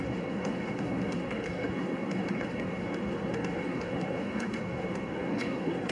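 Hand screwdriver driving a very small screw into a mini quadcopter frame: faint light ticks and scrapes, with one sharp click near the end, over a steady background hum.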